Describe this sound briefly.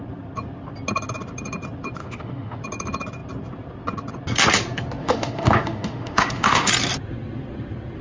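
Chopsticks and a white ceramic bowl clinking as food is poured in and stirred: scattered light ticks, a few ringing clinks.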